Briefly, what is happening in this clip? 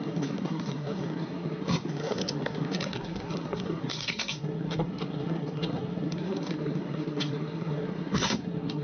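MIG welding: the wire-feed welder's arc runs as a steady buzz, with sharp pops scattered through it.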